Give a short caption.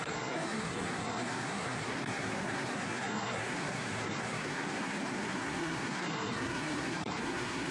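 Swollen river in flood, muddy water rushing and churning through rapids and standing waves: a loud, steady rushing noise.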